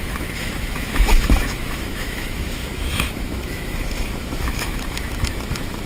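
Muffled rumble and scraping of a snowboard shifting on snow, heard through a body-mounted camera, with one dull thump about a second in and a few light clicks near the end.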